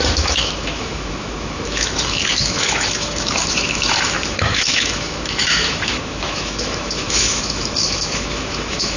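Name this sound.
food preparation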